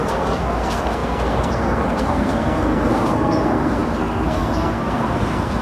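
Outdoor city ambience: a steady hum of street traffic, with a few faint light clicks now and then.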